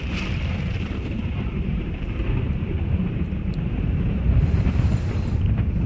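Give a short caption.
Low rumble of the Minotaur IV's first-stage solid rocket motor during ascent, growing steadily louder.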